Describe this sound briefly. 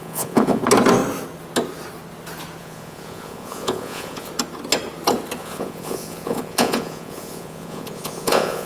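Irregular clicks, knocks and rattles of a metal electric headlight actuator and its mounting bracket being worked into place against the car's support brackets and bolts, with a faint steady hum underneath.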